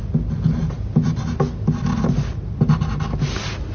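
Tombow MONO HB graphite pencil writing a short word on a paper worksheet: a faint run of short scratching strokes.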